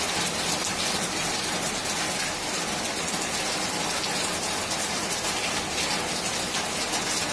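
Heavy rain pouring down steadily: a dense, even hiss with many small individual drop hits close by.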